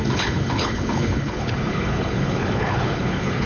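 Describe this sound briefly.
Garlic shrimp sizzling on a tabletop grill over a steady low rumble.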